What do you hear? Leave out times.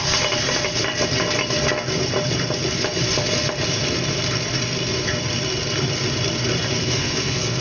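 Tabletop stone wet grinder running steadily, its stone rollers turning in a stainless-steel drum as roasted coffee beans are poured in and crushed.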